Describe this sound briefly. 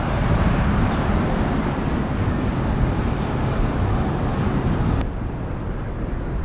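Steady outdoor background noise with a heavy low rumble and no distinct events.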